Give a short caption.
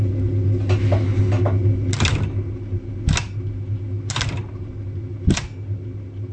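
Facit ET3 typewriter.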